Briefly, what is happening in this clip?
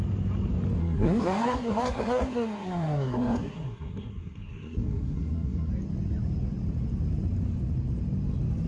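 Car engines running, with a steady low rumble.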